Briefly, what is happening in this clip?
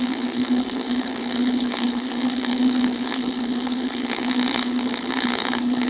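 Unpulsed AC TIG welding arc on thin aluminum from an AHP AlphaTIG 200X: a steady buzzing hum with a hiss over it.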